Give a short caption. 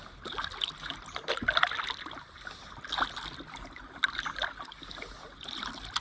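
Kayak paddle strokes: the blades swishing and splashing through calm river water, with dripping between strokes. A few sharp knocks.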